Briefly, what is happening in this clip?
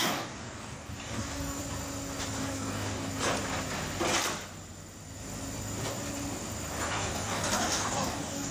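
Mobile crane engine running steadily under a lift.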